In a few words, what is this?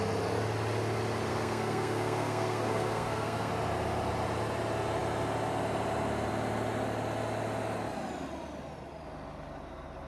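motor grader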